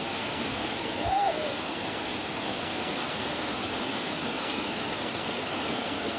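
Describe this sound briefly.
Waterfall pouring over rock into a shallow pool: a steady, even rush of water.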